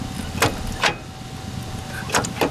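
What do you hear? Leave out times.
Gear shift linkage on a 2013 Dodge Dart's manual transmission clicking and clunking as it is worked through the gears.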